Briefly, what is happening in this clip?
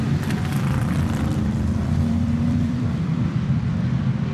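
A pack of vintage race cars' engines racing around an oval track in a loud, continuous drone.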